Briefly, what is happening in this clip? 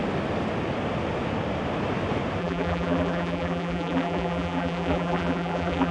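The steady rush of Gullfoss, a broad two-stage waterfall, pouring heavily over its rock steps.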